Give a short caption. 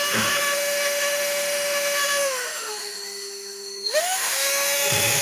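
Cordless drill running as it bores a small hole in a piece of wood, with a high motor whine.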